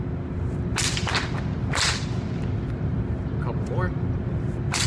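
Whip cracking: sharp cracks about a second in and a second later, then a quick double crack near the end.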